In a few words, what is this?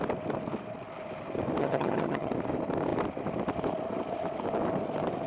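wind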